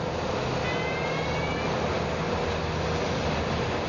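Low, steady drone of a ship's engines over water wash. A faint high whistle rises briefly about a second in.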